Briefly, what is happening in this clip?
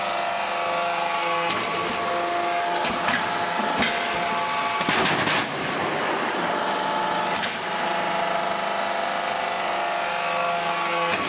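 Hydraulic metal-scrap briquetting press running: the steady hum and whine of its hydraulic power unit, with a high whine that drops out and returns as the press cycles. A few sharp metallic knocks come through.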